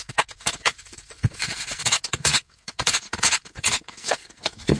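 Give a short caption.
Irregular sharp clicks and knocks of metal tools and parts being handled during wheel removal.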